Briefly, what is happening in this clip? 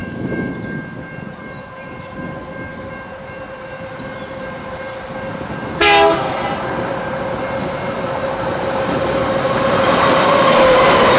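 A freight train hauled by SCT-class diesel locomotives approaching: a faint distant rumble slowly grows.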